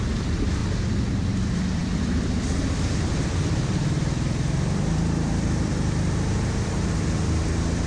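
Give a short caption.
Quad bike's engine running at low speed, its pitch rising and falling with the throttle, with intermittent splashing and hiss from the tyres going through mud and puddles.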